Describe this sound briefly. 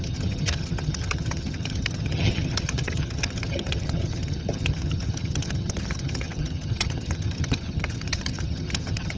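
Brush pile of dry branches burning: sharp crackles and pops all through, over a steady low rushing sound.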